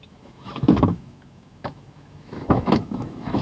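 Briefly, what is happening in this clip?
A driver getting out of a parked car: scattered clicks, knocks and rustling from inside the cabin.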